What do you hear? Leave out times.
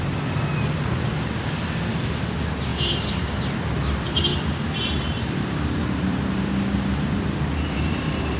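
Outdoor ambience: a steady low rumble with occasional short bird chirps.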